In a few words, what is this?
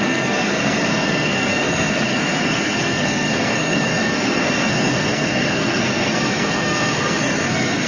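CNC router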